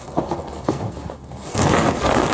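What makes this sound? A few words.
plastic bag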